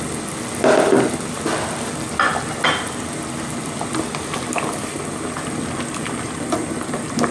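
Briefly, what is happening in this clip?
Pork-bone broth simmering in a stainless steel pot, a steady bubbling hiss, broken by scattered short plops and knocks as chunks of taro are dropped in.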